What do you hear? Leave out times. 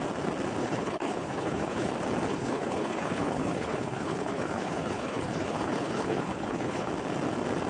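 Methane gas trapped under lake ice jetting out through a hole and burning as a blue flame: a steady rushing noise.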